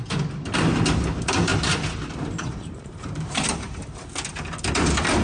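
Sheet-metal panels being shifted and set in place by hand: irregular metallic knocks and rattles of a metal plate on a perforated metal floor panel, loudest about a second in and again near the end.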